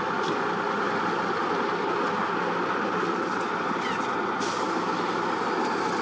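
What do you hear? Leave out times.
Heavy dump trucks' diesel engines running steadily while tipping loads of soil from raised beds. A few short sharp sounds cut in over the engine noise.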